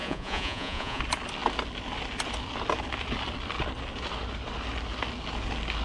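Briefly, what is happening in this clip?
Yeti SB5 mountain bike rolling along a dirt trail.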